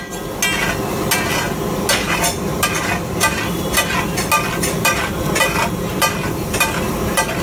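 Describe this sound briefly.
A steel masher and flat spatula clanking and scraping on a large flat iron griddle as pav bhaji is mashed and pushed into a heap, with frying sizzle underneath.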